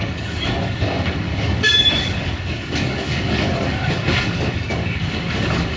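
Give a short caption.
A rake of covered grain hopper wagons rolls past close by, their wheels rumbling and clattering steadily over the rails.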